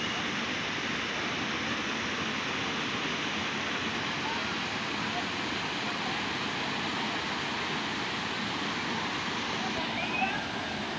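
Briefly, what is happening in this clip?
A waterfall and the shallow river water pouring over the rock ledges below it make a steady, unbroken rush of water.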